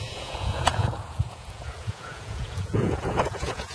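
Wind buffeting the camera's microphone, a low rumble that swells and fades, with one sharp tick about a second in.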